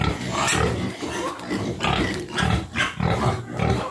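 Piglets grunting in a quick series of short grunts.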